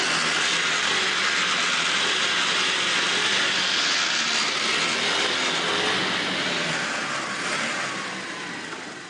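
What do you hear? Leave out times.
Propel Daytona scooter engine running while parked, its pitch and level shifting slightly as it is revved a little.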